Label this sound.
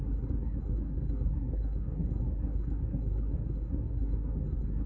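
truck engine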